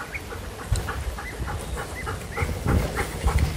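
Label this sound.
dog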